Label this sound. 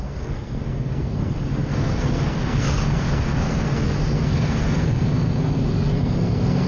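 wind noise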